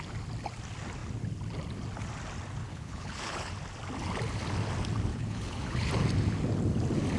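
Wind buffeting the microphone, a loud low rumbling noise with gusty surges that grows stronger about halfway through.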